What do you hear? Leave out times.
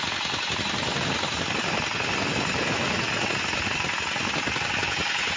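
Sawmill saw running and cutting through a mahogany log: a steady, loud machine sound with a high sawing band that holds throughout.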